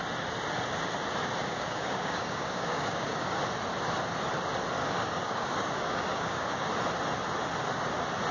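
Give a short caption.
Urriðafoss, a high-flow waterfall and rapids on the Þjórsá river, rushing steadily.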